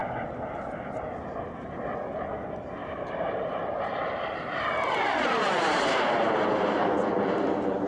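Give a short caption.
Radio-control model jet's turbine engine making three fast passes.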